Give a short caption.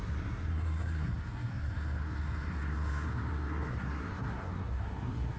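Outdoor ambience.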